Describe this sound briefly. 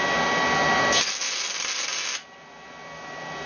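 Welding arc crackling steadily, with a thin high whine and scattered sharp pops.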